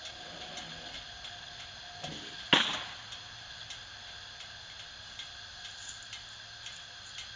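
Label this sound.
sawmill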